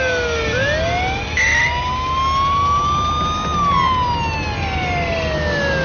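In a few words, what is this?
police siren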